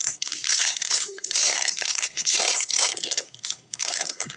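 Foil wrapper of a Panini Absolute football card pack crinkling in a quick run of rustling bursts as it is torn open and handled; the crinkling thins out near the end.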